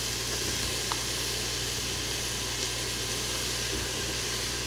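Onions, garlic and sliced mushrooms sizzling steadily in hot coconut oil in an Instant Pot on its sauté setting.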